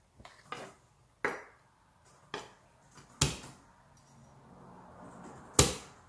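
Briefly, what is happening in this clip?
Chef's knife knocking on a wooden cutting board as garlic cloves are chopped.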